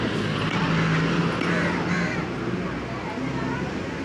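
Two sharp chops of a blade into raw chicken on a wooden chopping block, the first just under a second in and the second about a second later.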